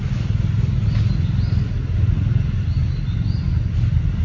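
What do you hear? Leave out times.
Outdoor ambience: a steady low rumble, with a few short, faint high chirps scattered through it.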